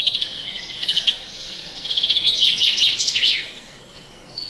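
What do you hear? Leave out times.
Birdsong.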